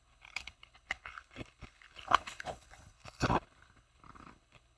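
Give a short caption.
Paper pages of a picture book being handled and turned: a few short, soft rustles spread through otherwise near silence.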